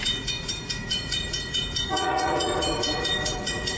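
Grade-crossing warning bell ringing in quick strokes, about five a second, with one short blast of an approaching CSX freight locomotive's horn about two seconds in, lasting about a second.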